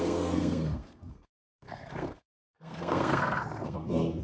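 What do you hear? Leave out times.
Bear roaring and growling.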